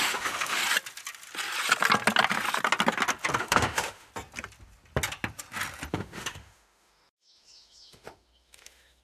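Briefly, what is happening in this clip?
Hammer and chisel breaking old concrete flashing off the edge of corrugated roof panels.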